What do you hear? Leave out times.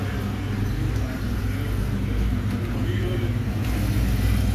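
A steady low hum, with faint, muffled voices under it.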